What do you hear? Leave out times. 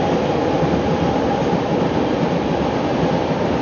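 Freight train of open coal wagons rolling past over a railway bridge: a steady rumble of wagon wheels on the rails, with a thin steady tone running through it.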